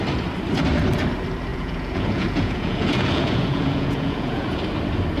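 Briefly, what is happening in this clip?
Front-loading garbage truck's engine running as its hydraulic arm lifts a trash cart over the cab to dump it and lowers it again.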